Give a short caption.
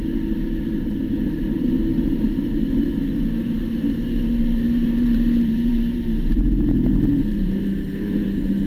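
Spec Miata's four-cylinder engine running hard at high revs in third gear, heard from inside the cockpit.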